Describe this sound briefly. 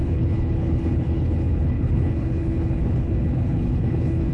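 Steady cabin noise of a Boeing jet airliner in flight, heard from inside the passenger cabin: an unbroken jet-engine and airflow drone with a few held hum tones running through it.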